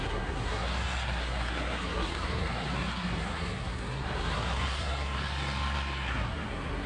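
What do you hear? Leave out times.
Paramotor engine and propeller running in flight, its pitch repeatedly rising and falling, under heavy wind noise on the helmet microphone.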